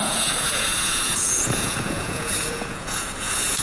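Surgical suction tip in the patient's mouth hissing as it draws up the saline rinse, a steady airy hiss that slowly fades.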